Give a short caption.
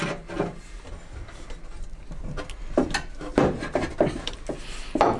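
Welded metal intake pipes being worked into a car's engine bay, knocking and scraping against the bodywork and each other in an irregular string of bumps and rubs.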